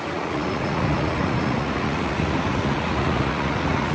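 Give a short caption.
Steady roar of heavy city street traffic heard from above.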